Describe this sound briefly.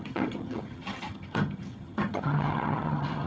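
Bread dough being slapped and pressed by hand on a marble slab.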